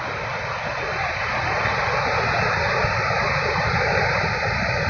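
Steady roar of water rushing over a dam spillway, slowly growing louder.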